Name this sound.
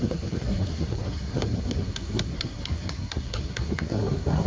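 knife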